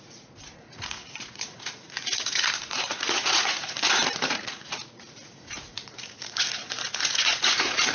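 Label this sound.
card pack wrapper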